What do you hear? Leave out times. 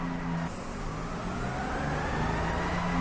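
Ram heavy-duty pickup's 6.7 L Cummins turbo-diesel under full load on a chassis dyno, with the turbo whistle climbing.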